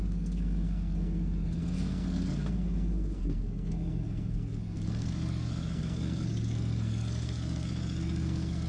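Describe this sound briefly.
1988 Ford F-250 4x4 pickup's engine running as it drives through snow, heard from inside the cab.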